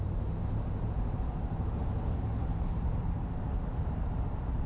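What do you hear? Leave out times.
1948 Mercury's 239 cubic inch flathead V8 running steadily while driving, with road noise and a few faint knocks.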